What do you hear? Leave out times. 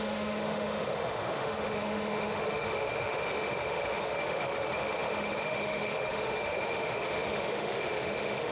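Jet engines of a Southwest Boeing 737 running as the airliner rolls along the runway.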